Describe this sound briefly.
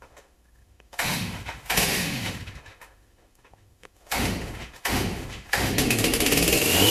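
Stihl MS 361 two-stroke chainsaw being pull-started.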